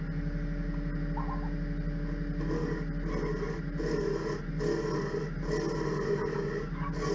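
Wood lathe motor running with a steady hum; about three seconds in a turning tool starts cutting into the spinning yew bowl blank, a rough scraping sound in repeated passes broken by short pauses, as the inside of the bowl is hollowed.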